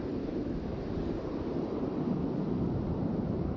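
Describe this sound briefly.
Wind rumbling on the microphone over surf breaking on a sandy beach.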